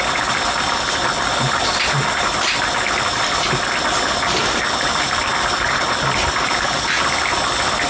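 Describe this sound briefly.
Thick coconut-milk fish curry bubbling quite fiercely in a frying pan on half heat as it reduces: a steady hiss with a handful of sharp pops scattered through it.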